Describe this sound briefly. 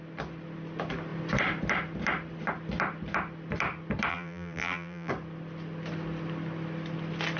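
Microwave oven running with a steady hum, while a knife chops cucumber on a wooden chopping board in a long run of quick taps.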